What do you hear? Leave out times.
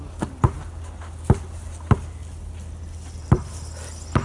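A basketball bouncing on packed sandy ground.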